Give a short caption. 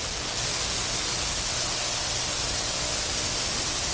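Half-track snow rail buggy driving over snow, its motor faint and distant under a steady hiss.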